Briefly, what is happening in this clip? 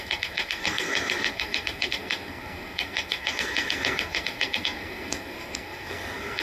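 Rapid clicking of remote-control buttons pressed over and over to scroll through a disc menu.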